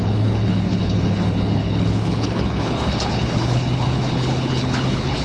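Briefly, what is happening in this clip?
Vehicle engine running steadily with a low drone, over road traffic noise, with a few faint clicks and knocks.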